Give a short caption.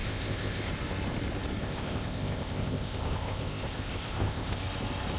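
Derny pacing motorbike's small engine running steadily just ahead, mixed with heavy wind noise on the microphone at racing speed.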